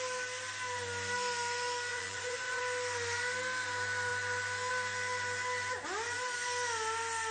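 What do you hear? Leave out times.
Handheld disc sander whining steadily as its abrasive disc strips the coating from a steel roll-cage tube.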